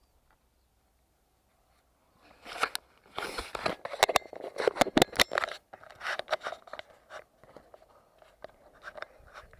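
Close, irregular crunching and scraping clicks with rustling, beginning about two and a half seconds in and densest for the next few seconds.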